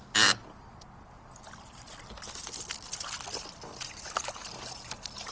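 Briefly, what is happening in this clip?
A hooked white bass thrashing and splashing at the surface beside a kayak, with many small clicks and rattles of tackle.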